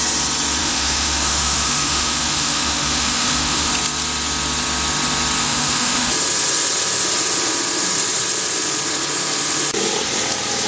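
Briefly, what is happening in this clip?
Nilfisk Compact C125 electric pressure washer running under load: a steady motor and pump hum with the hiss of water forced through the hose.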